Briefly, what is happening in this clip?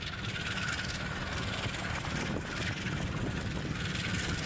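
Diesel locomotives at the head of a train approaching, their engines running with a low rumble that grows steadily louder as they draw near.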